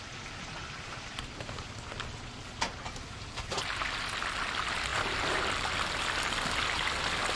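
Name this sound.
frying oil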